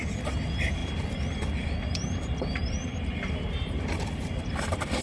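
Steady low outdoor rumble with faint high rising chirps, then one sharp crack about five seconds in: a cricket bat striking the ball.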